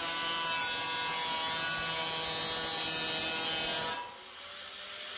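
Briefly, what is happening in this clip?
Electric angle grinder running.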